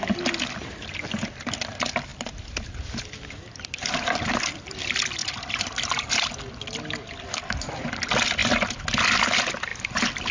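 Water splashing and sloshing in a plastic bucket as hands move through live fish in shallow water, in irregular bursts, loudest about eight and a half to nine and a half seconds in.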